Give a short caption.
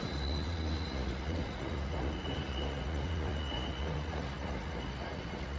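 NJ Transit commuter train rolling along the rails past a station platform: a steady low rumble that eases slightly.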